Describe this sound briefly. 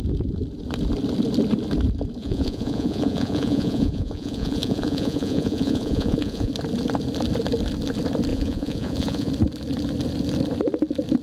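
Underwater recording: a boat engine drones steadily through the water, with gurgling and crackling water noise against the camera housing.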